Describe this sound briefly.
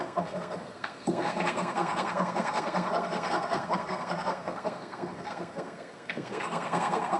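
Scratching the coating off a paper lottery scratchcard, in several long runs of scraping with brief pauses between them.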